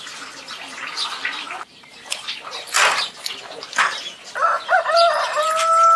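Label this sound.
rooster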